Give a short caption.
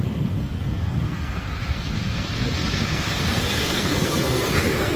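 Small waves breaking and washing up a shingle beach in a steady, swelling surf, with wind rumbling on the microphone.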